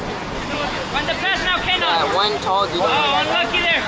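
Indistinct voices of several people calling out across a soccer field, overlapping, starting about a second in.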